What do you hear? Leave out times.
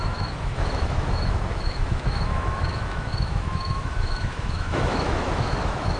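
A rapid, steady, high-pitched pulsing chirp throughout, with short whistled chirps scattered over it and a low rumbling noise underneath.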